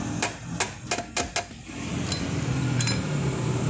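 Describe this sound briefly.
A small hammer tapping on a metal exhaust mounting bracket.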